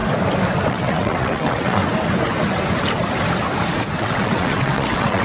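Steady, loud rush of water from a river's falls and cascades.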